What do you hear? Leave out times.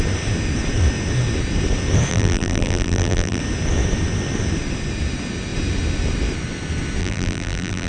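Model airplane's motor and propeller whining steadily at high throttle, heard from a camera on the airframe under heavy wind rush. The whine sags a little in pitch.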